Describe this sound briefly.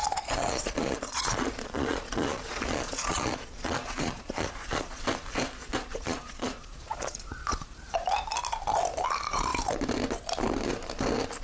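Clear ice cubes being bitten and chewed close to a clip-on microphone.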